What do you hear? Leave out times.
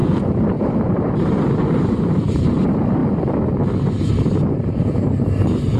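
Union Pacific diesel-electric locomotive working hard under load as it hauls a double-stack container train up a steep grade: a steady, loud engine rumble.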